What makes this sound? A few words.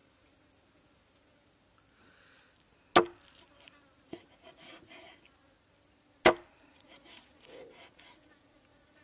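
cleaver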